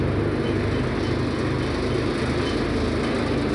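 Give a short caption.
A tractor-driven paddy thresher running: the engine's steady hum mixed with the machine's drone, holding an even pace.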